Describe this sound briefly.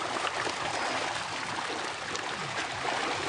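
Many fish thrashing and leaping in shallow water held by a net: a steady rush of splashing, broken by many small sharp splashes.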